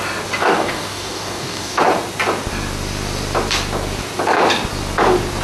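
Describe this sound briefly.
A pregnant woman's stifled gasps and muffled groans as she bites her fist to hold back cries of labour pain, about eight short sounds at irregular intervals.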